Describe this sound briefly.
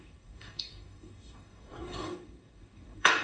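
Stainless steel bowls clinking and scraping against a steel thali as fingers wipe out the last of the food, close to the microphone. Scattered short clinks and knocks.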